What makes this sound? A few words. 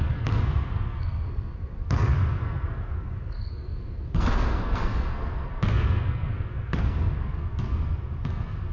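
basketball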